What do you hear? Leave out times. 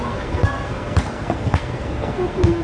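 Football match sounds: voices of players and spectators calling out across the pitch, mixed with repeated irregular thuds of the ball being kicked and bouncing on artificial turf.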